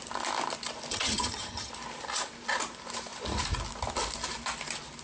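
Small cardboard box and the plastic packaging inside it being handled and opened by hand: irregular light clicks, scratches and rustles.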